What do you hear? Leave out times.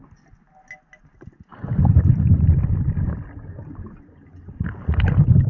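Scuba diver breathing underwater through a regulator.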